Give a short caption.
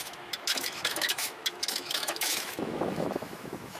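Irregular clicks, knocks and clatter of hands handling a hose and a self-serve water vending machine.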